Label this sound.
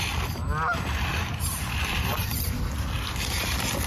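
goose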